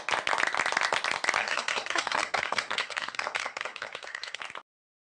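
Hands clapping in a group: a dense patter of separate claps that eases off a little and then cuts off abruptly about four and a half seconds in.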